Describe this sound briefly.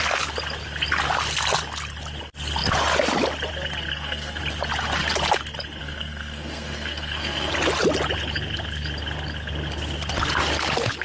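Wading through shallow floodwater while pulling a canoe.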